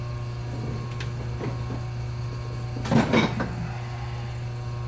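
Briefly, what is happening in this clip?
Sheldon lathe's change-gear train, with its newly fitted replacement gear, under a steady hum.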